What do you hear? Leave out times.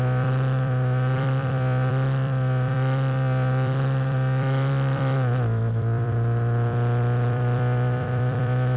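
Yamaha YZF-R15's single-cylinder 150 cc engine running hard at high revs, heard close from a camera mounted on the bike, its pitch nearly steady with a slight waver.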